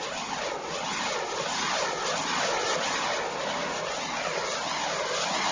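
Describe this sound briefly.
Anaar flowerpot fireworks hissing as they spray sparks while spinning on a ceiling fan's blades.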